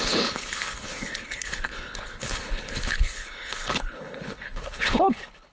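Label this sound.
shotgun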